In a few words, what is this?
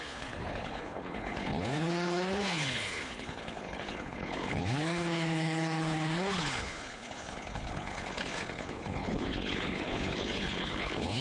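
chainsaw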